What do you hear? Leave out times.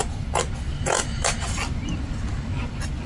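Scissors snipping through a piece of fabric: a series of separate snips in two runs.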